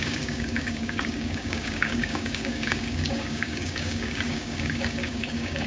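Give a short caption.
Breaded chicken fillets shallow-frying in oil in a pan: a steady sizzle with crackling, and a few sharp knocks.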